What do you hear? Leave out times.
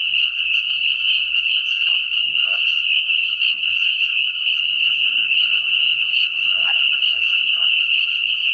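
Dense chorus of spring peepers: countless high, short rising peeps overlapping into a continuous ringing.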